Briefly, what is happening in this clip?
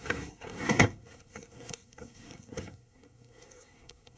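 Handling noises of a 3D printer's Z-axis threaded rod and aluminium frame: scattered light taps, clicks and rubs of metal parts.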